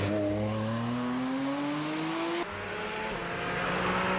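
Porsche 718 Spyder RS's naturally aspirated flat-six engine accelerating, its pitch rising steadily. After an abrupt cut about two and a half seconds in, the car is heard approaching at high revs, growing louder toward the end.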